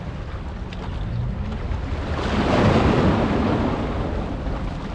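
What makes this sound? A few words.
wind and water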